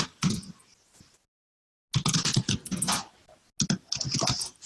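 Typing on a computer keyboard, a quick run of keystrokes in three short bursts: at the start, about two seconds in, and about four seconds in.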